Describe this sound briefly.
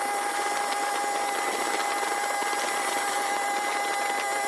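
Long-tail boat engine running at a steady speed, sped up with the picture so that it sounds as a constant high-pitched drone over a steady hiss.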